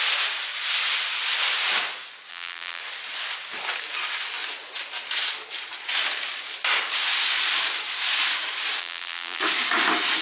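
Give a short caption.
Plastic bin bags rustling and crinkling as a full trash bag is lifted out and a new liner is fitted into a kitchen bin, with scattered light knocks and clicks.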